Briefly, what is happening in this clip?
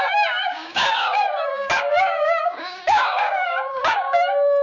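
Small dogs howling and yapping loudly almost without a break: long wavering howls that slide up and down in pitch, broken by rapid sharp yips and barks.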